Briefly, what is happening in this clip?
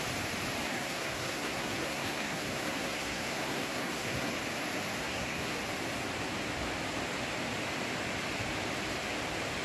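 Heavy rain falling steadily, an even hiss with no breaks or separate drops standing out.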